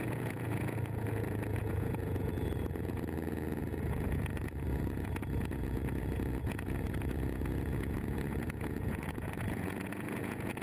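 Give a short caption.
Motorcycle engine running while riding at a steady pace, with wind rushing over a camera mounted on the moving bike.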